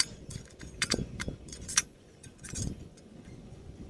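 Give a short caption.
Small metal parts and hand tools clinking, clicking and knocking as the blade and fence of a homemade table saw are adjusted by hand.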